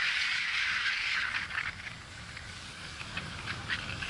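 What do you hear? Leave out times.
Surf washing and splashing against jetty rocks, with wind rumbling on the microphone.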